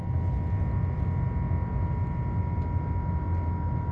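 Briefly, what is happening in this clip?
Airbus A350-1000's Rolls-Royce Trent XWB engines at takeoff thrust, heard from inside the cabin as the jet rolls down the runway and lifts off. A loud, steady low rumble runs under a constant high engine whine.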